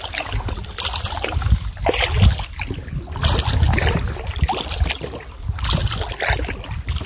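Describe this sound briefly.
Kayak paddle strokes: water splashing and dripping off the paddle blades in irregular patters, over a steady low rumble.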